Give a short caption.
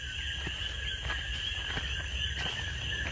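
Steady night chorus of calling insects: a dense, high, continuous shimmer of many small chirps, with faint scattered clicks.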